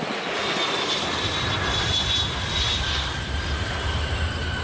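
Jet engines of an Embraer E145 regional jet, a steady rumble with faint thin whining tones coming in about halfway through.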